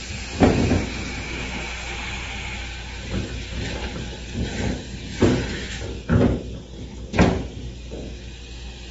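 Diced smoked sausage sizzling in fat and a little water in an aluminium pot, a steady low hiss. A silicone spoon stirs and bumps against the pot: once about half a second in, then several times between about four and a half and seven and a half seconds in.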